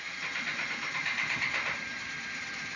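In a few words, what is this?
power drill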